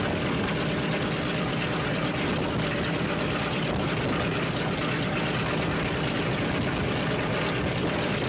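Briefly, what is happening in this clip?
Left engine of an Ilyushin Il-14T, a Shvetsov ASh-82T 14-cylinder twin-row radial, running steadily on the ground.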